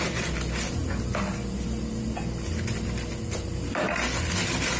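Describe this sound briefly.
Thin plastic bag crinkling and rustling as it is filled with soft bait dough and twisted shut.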